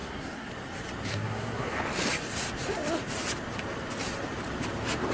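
Rustling and scattered small clicks of bags, straps and gear being handled over an inflatable kayak, the handling noise getting busier about halfway through.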